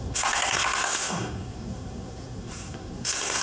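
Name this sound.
impact wrench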